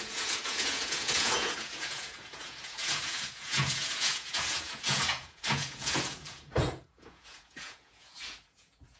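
Kitchen clatter of dishes and utensils being handled at the counter, with a loud knock about one and a half seconds in and another sharp one near the end before it goes quiet.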